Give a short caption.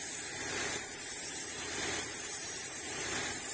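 Water-well drilling rig running steadily while the drill stem turns in the hole, with a regular pulsing beat and a constant high hiss.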